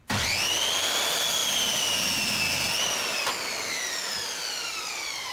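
An electric power tool's motor, heard but not seen, starting suddenly with a high whine that climbs, holds steady, then slowly winds down in pitch over the last few seconds.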